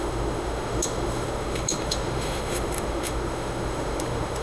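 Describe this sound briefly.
Small metallic clicks and taps of a Glock 17 slide and a night sight being handled and fitted by hand.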